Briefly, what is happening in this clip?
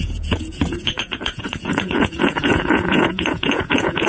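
Stone pestle grinding and pounding rose petals in a new stone mortar: rapid scraping and tapping strokes of stone on stone.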